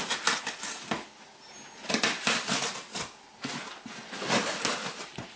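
Scissors cutting and scraping along the packing tape of a cardboard box: a run of crackly, scratchy clicks that stops twice, briefly, then picks up again.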